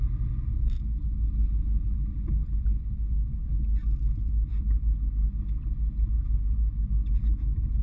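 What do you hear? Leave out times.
Boat engine running with a steady low drone whose pitch shifts.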